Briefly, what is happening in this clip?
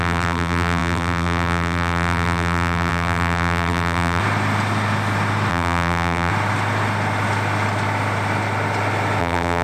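International 966 tractor engine running steadily under load while pulling a New Holland 1465 haybine mower-conditioner cutting alfalfa.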